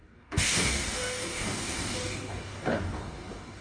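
A sudden loud hiss of compressed air starts about half a second in and keeps going steadily. It is air being let out of the pneumatic system of a stopped Keikyu 1500 series electric train, heard from inside the car.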